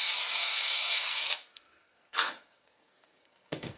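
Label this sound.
cordless drill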